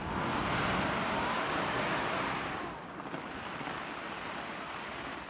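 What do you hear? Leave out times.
Large fireworks display.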